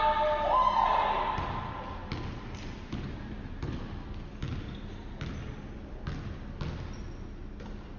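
A basketball being dribbled on a hardwood gym floor, a steady run of sharp bounces about every two-thirds of a second. Before the dribbling, a sustained high-pitched sound jumps up in pitch about half a second in and fades. Short high squeaks and a louder knock come near the end.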